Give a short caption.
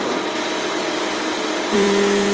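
ShopBot Desktop CNC router spindle with a quarter-inch spiral upcut bit cutting a walnut board, with a shop vacuum running for dust extraction.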